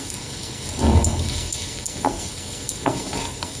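A wooden spatula scraping and tapping in a steel kadhai as a cooked potato masala filling is stirred: a few separate scrapes and knocks, the longest and loudest scrape about a second in.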